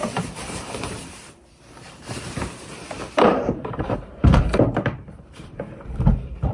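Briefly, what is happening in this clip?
An air fryer being unboxed: cardboard packing is handled and the fryer's wrapping rustles in stretches.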